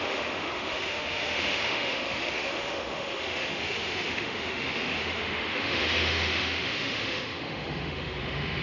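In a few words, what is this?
wind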